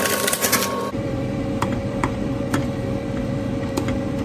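A plastic instant-noodle packet crinkles for about a second, then stops abruptly. A steady low hum follows, with a few light clicks of a spoon against the pan as it is stirred.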